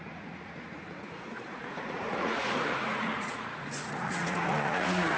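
A motor vehicle passing by: engine hum and road noise swell about two and a half seconds in and again, louder, near the end.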